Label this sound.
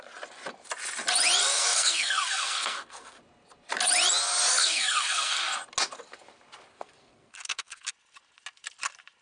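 miter saw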